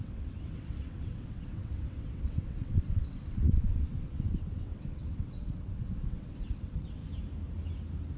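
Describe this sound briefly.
Outdoor park ambience.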